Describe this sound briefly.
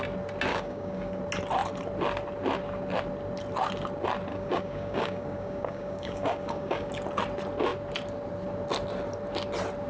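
Close-miked chewing of crunchy food, crisp fried shallots and sea grapes popping between the teeth.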